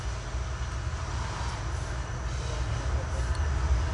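Diesel locomotives at the head of a loaded CSX coal train approaching, a deep engine rumble that grows steadily louder as they draw near.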